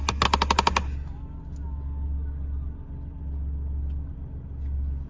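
Car engine being cranked by the starter: a fast run of about a dozen knocks for about a second, then the engine catches and settles into a steady low idle. It is started so that the plug-in car vacuum cleaner has power.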